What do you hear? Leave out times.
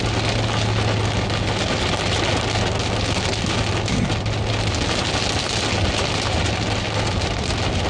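Heavy rain on a car's roof and windshield, heard from inside the car: a dense, steady pattering that swells a little at times, over a steady low hum.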